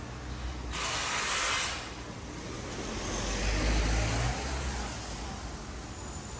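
Street traffic: a short hiss about half a second in, then a passing vehicle's engine rumble that swells to its loudest around three and a half seconds in and fades.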